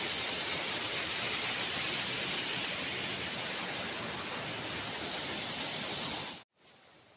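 Steady rushing of flowing water over rocks, a loud even hiss that stops abruptly near the end, leaving only faint background.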